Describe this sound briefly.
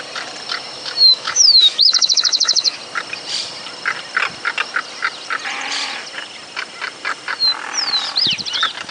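Southern crested caracaras calling in harsh, rapid rattling series, on and off, as they squabble and fight among themselves.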